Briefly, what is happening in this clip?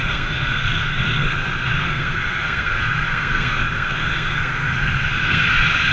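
Steady rush of wind and road noise from a motorbike riding through city traffic, with a low rumble under it.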